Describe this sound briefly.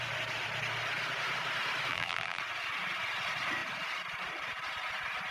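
Volkswagen Beetle's air-cooled engine and road noise growing steadily louder as the car drives up.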